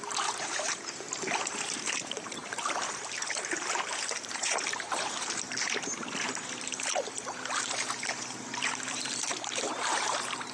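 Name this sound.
kayak paddle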